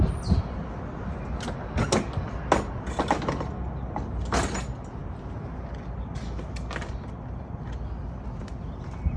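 Tools and metal motorcycle parts being handled: irregular sharp knocks and clanks, about a dozen, over a steady low rumble.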